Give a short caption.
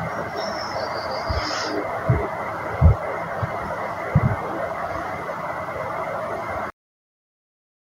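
Steel spatula stirring a thick mince and lentil mixture in a steel pot, with a few dull knocks of the spatula against the pot over a steady background hiss.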